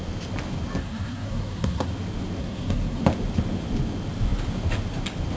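A cat's paws knocking and scrabbling on a sofa as it pounces and leaps, heard as irregular soft knocks and clicks with the loudest about two and a half seconds in, over a low steady hum.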